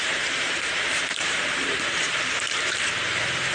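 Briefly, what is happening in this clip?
Wet squishing and sticky clicks from eating rice and egg curry by hand, the fingers working through the rice and curry on a plate.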